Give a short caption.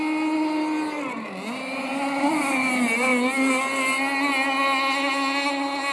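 Aeromarine Conquest Cat RC gas boat's CC Racing 260 two-stroke engine with a tuned steel pipe, running flat out on the water.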